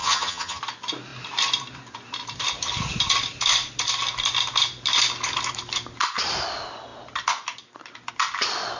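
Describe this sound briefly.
Plastic Hulk and Iron Man toy figures being handled, with scattered clicks and rattles as the hard plastic pieces knock together, over a steady low hum.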